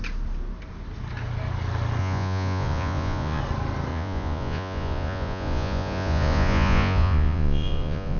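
A road vehicle's engine running close by, a low steady hum that swells to its loudest about six and a half seconds in as the vehicle passes.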